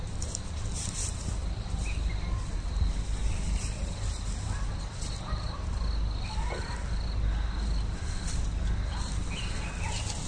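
Outdoor ambience: a steady high insect trill, a few short bird chirps, and light rustling of dry straw as a kitten moves through it, over a low rumble.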